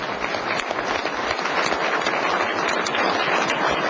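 A large audience applauding: dense, steady hand-clapping.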